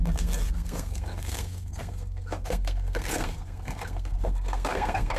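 Packaging of a trading-card mega box being torn open and handled: an irregular run of tearing, crinkling and scraping.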